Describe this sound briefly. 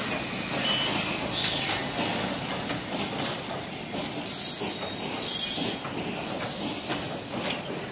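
Passenger train running steadily over a rail bridge.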